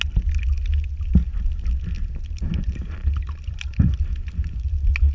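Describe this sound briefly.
Muffled sound of a camera held under the water: a steady low rumble of moving water, with scattered knocks and clicks against the housing.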